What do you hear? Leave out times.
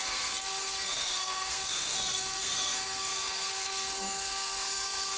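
Handheld high-speed rotary tool with a cutter bit running with a steady whine at constant pitch, cutting a slot through a plastic PVC fitting from the inside.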